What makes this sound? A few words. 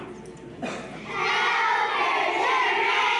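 children's choir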